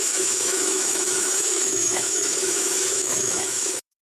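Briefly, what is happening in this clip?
Electric hand mixer running steadily, its twin beaters whisking eggs and sugar until foamy in a plastic mixing bowl under a splash-guard lid.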